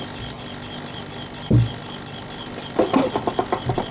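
A single dull thump a little under two seconds in, then a quick, irregular run of small clicks and taps close to the microphone near the end.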